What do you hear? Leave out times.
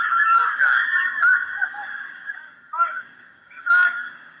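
A muffled, thin, narrow-band broadcast commentator's voice comes in broken stretches, with the words unclear. It stops and starts abruptly several times.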